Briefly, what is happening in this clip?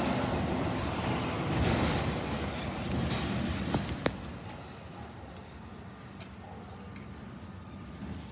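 Rear-loader garbage truck's diesel engine running.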